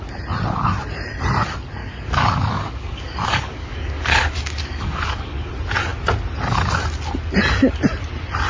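A dog growling and grunting in play as it tugs and carries a snow shovel in its mouth, in rough bursts about once a second over a steady low rumble.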